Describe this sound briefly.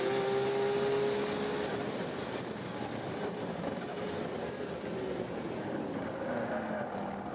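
Nissan RB26 straight-six with a single T04Z turbo, heard from inside the cabin of a race-prepared Toyota Altezza at full throttle on a circuit.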